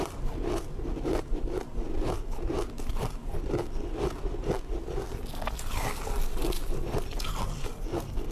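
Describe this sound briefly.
Close-up biting and crunching of frosty frozen blocks, a steady run of crisp crunches and chews.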